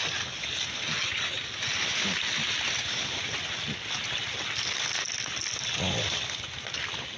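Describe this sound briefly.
Pigs rooting and feeding in a heap of wet water hyacinth: steady rustling and wet crackling of leaves and stems, with many small clicks.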